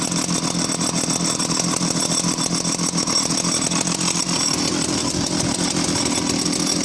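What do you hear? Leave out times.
Danarm 71SS vintage two-stroke chainsaw pull-started, catching almost at once.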